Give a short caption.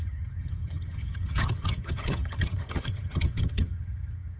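A caught flounder flapping against a rubber landing net and kayak.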